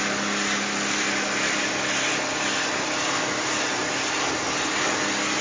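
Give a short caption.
Takara Europa electric pressure washer running with a steady motor-and-pump hum, its jet hissing as it blasts algae off concrete paving slabs.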